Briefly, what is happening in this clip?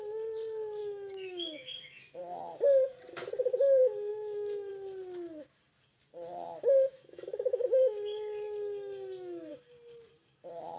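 Ringneck dove (puter) singing its long 'pelung' coo: four phrases, the first a single drawn-out coo falling in pitch, the next three each opening with a quick rolling, pulsing coo and ending in a long falling coo.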